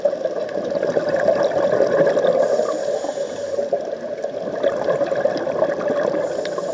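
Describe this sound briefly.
Scuba diver breathing through a regulator underwater: a hiss on each inhale.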